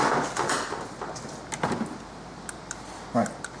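Clattering and knocking of hard plastic parts being handled in a car's engine bay, loudest in the first couple of seconds, followed by a few lighter clicks.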